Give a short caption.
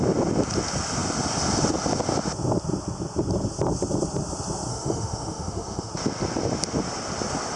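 Strong wind buffeting the microphone in gusts over the steady wash of surf breaking on a sandy beach.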